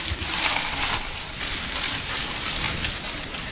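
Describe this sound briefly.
Dense crackling and rustling of leaves and twigs in a forest canopy, with many small snaps and ticks.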